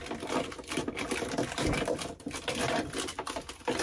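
Hands rummaging through packaging: crinkling and rustling with irregular clicks and knocks, the loudest knock about two seconds in.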